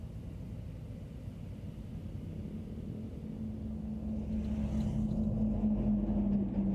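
A passing engine: a low rumble with a steady hum that builds from about two and a half seconds in, is loudest a little past the middle, then begins to ease off near the end.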